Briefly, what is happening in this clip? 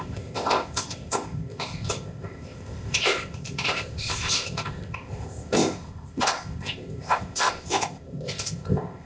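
Screwdriver turning out screws from a sheet-metal printer cover: irregular small metallic clicks and clinks.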